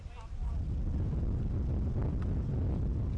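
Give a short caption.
Wind buffeting the microphone.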